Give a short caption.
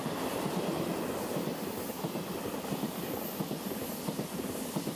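KTX high-speed train running past on the approach to a station.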